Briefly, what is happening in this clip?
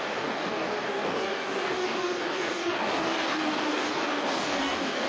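Blue 81-717-type metro train pulling into the station: rail and running rumble growing louder as it nears, with a steady whine that slowly drops in pitch as it slows.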